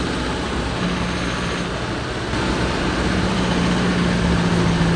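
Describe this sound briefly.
Mercedes-Benz Unimog UHE 5023's 5.1-litre four-cylinder diesel engine running steadily as the truck drives along a paved road.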